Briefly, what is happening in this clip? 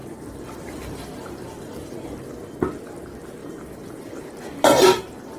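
Wooden spoon knocking and scraping coconut paste off a steel bowl into a steel kadai.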